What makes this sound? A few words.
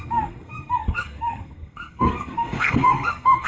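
puppy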